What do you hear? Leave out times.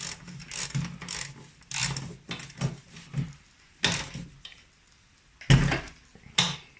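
Socket ratchet clicking in quick runs as bolts on a snowmobile chain case are tightened.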